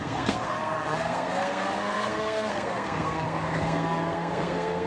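A Smart Fortwo and a Ford Mustang launching off the line in a drag race, their engines revving hard. The engine notes climb in pitch and drop back at gear changes, about a second in and again near three seconds in.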